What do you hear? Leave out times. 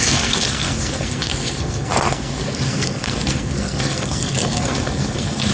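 Lakeshore ambience: a steady low rumble with water noise and scattered small clicks.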